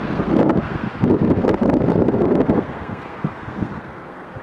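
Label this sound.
wind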